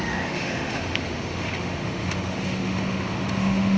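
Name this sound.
truck engine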